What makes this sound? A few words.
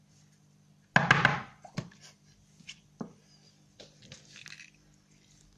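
slime tub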